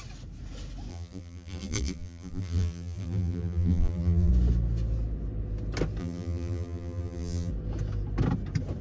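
Car engine starting about three and a half seconds in, rising briefly and then settling into a steady idle, heard from inside the car. A few sharp clicks come before the start and twice during the idle.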